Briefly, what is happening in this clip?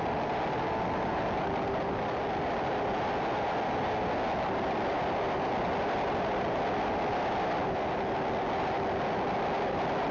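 Suzuki GSX-R1000 K8 sportbike's inline-four engine at full throttle, its pitch climbing steeply through the gears.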